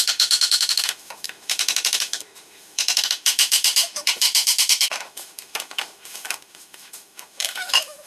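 Rapid runs of sharp metallic clicks, about ten a second, in four bursts of roughly half a second to a second each, followed by a few scattered knocks near the end.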